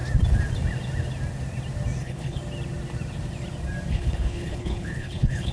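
Turkey yelps: a quick run of rising-and-falling notes, about five a second, right at the start and again near the end, over a low rumble with a few thumps. Small birds chirp faintly higher up.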